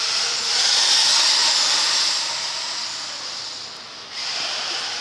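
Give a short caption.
Radio-controlled car driving on a concrete floor.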